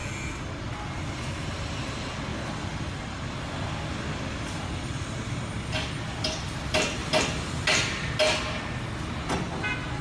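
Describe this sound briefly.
Steel reinforcing bars clanking against each other, about eight sharp metallic clanks with a short ring.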